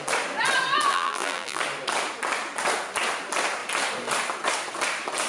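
Audience clapping in unison, an even rhythm of about four claps a second. A voice calls out briefly about half a second in.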